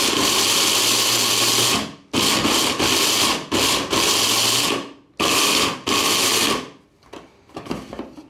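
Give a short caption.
Small electric chopper grinding dried maize kernels. First come clicks and knocks as the bowl and lid are handled.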